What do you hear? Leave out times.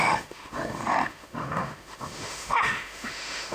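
A Labrador and a brown puppy play-fighting, with a run of short growls and barks in irregular bursts.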